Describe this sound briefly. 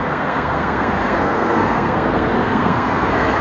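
Steady rumbling vehicle noise, with a low engine drone in the first part.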